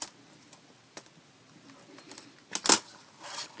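Scattered light plastic clicks and taps of a Dell Inspiron N5010 laptop keyboard being lifted out of its palm rest, with a louder short clatter about three seconds in.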